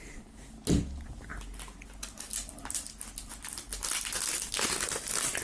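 Plastic shrink-wrap being slit with a knife and peeled off a CD digipak: a run of crinkling and crackling as the wrap is pulled away, with one sharp tap about half a second in.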